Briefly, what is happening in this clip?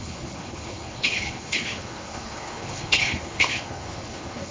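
Metal spatula clanking and scraping against a large wok as noodles are stir-fried and tossed over a high flame, in quick irregular strikes over a steady sizzling hiss.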